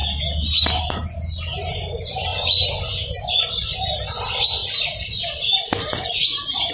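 Small birds chirping faintly, a short high call repeated about every two seconds, with a couple of sharp clicks in between.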